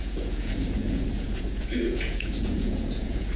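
Room tone of an open courtroom microphone: a steady low electrical hum under a soft even hiss, with a faint brief sound, such as a breath or a murmur, about one and a half seconds in.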